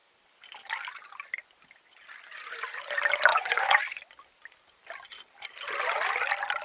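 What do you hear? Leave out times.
Water trickling and gurgling in four irregular bursts.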